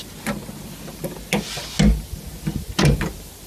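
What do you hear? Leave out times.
Light clicks and knocks from handling.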